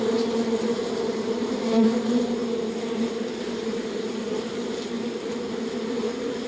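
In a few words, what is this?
honeybees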